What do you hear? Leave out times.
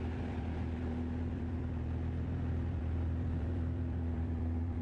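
Aerobatic monoplane's piston engine and propeller running at steady high power.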